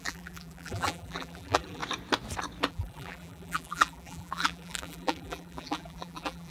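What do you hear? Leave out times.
Close-miked chewing and lip smacking of seafood dipped in fish egg sauce.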